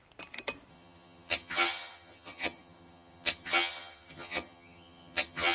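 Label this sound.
air rifle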